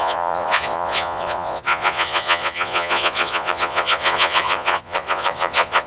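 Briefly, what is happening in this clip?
Raw eggs beaten with a wooden utensil in a stainless-steel bowl.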